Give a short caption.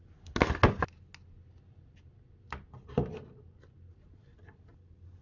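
Hard plastic macaron-shaped slime containers handled and set down on a tabletop: scattered sharp knocks and clicks with quiet between.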